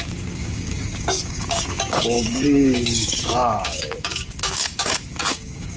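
Metal utensils and cookware clinking and scraping as chicken is handled and cooked, in a string of sharp clinks.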